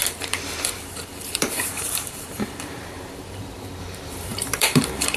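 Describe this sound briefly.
Small plastic pots and a flip-top bottle being handled: scattered light plastic clicks and crinkling.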